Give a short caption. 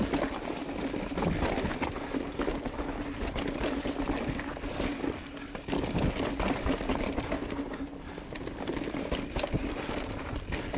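Mountain bike running down a rough, technical trail: tyre noise and wind on the microphone, broken by frequent knocks and rattles of the bike over rocks and roots, over a steady hum.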